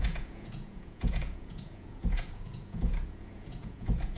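Computer mouse and keyboard clicks: a series of sharp single clicks, one every half second or so, as shapes are clicked and deleted one after another.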